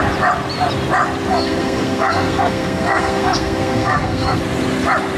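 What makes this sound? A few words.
goose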